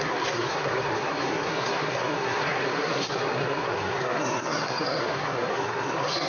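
Steady outdoor background noise, with a few faint, short, high bird chirps from about halfway through to near the end.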